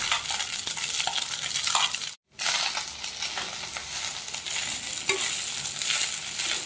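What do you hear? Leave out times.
Cooked rice sizzling in hot ghee with whole spices in a non-stick kadai, stirred and tossed with a wooden spatula that scrapes and taps against the pan.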